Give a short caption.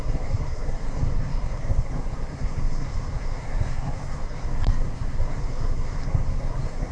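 Beechcraft G58 Baron's two six-cylinder piston engines and propellers running steadily in flight, heard inside the cabin as a steady low hum under rushing air noise.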